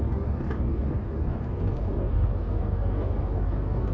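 Lorry cab interior while driving: a steady low engine drone with tyre and road noise over it.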